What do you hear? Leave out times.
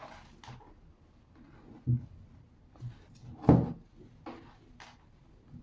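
Handling noise from a small kitchen extractor fan motor and its wire leads being moved about on a plywood board: scattered rubbing and light knocks.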